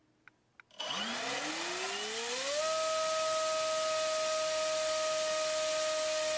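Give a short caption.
NTM PropDrive EF-1 3842 1300kV brushless motor turning a 7x8 APC gas prop on a 5-cell LiPo.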